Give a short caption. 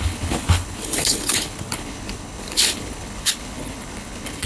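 A ferret moving about in a wire cage: scattered light clicks, scratches and rustles at an irregular pace, a few of them sharper and louder.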